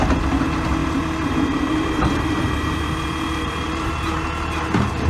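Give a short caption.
Automated side-loader garbage truck's diesel engine running with a steady hydraulic whine that shifts in pitch as the arm grips, lifts and empties a trash cart, with knocks and clanks from the cart and arm.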